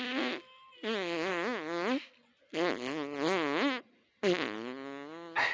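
Four long, wobbling fart sounds, each lasting about a second, with short gaps between them.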